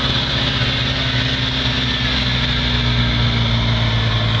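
Suzuki Samurai off-road 4x4's engine running at low, steady revs as it crawls up a steep dirt bank, over a steady high hiss.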